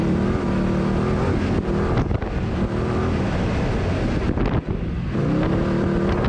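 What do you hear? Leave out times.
Off-road competition 4x4 driven hard over a rough dirt track: the engine revs under load, its pitch climbing and dropping again and again with throttle and gear changes, over a steady rumble of the drive.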